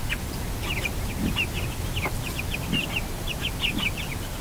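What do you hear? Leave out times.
Young Cornish Cross broiler chicks peeping faintly: a steady scatter of short, high peeps.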